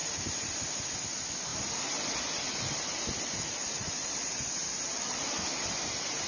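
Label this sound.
rowing machine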